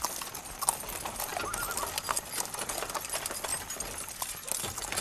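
Horse-drawn carriage on the move: the horse's hooves clip-clop in a run of short, irregular knocks.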